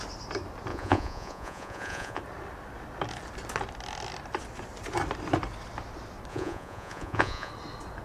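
Metallic clicks, taps and scrapes of hands and a homemade tool working at the disc of a switched-off angle grinder to free a stuck disc. Three sharp knocks come near the end.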